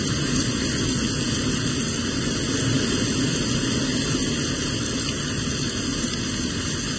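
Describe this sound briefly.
Strong wind and heavy rain of a severe supercell thunderstorm, a steady, loud rushing noise that hardly changes.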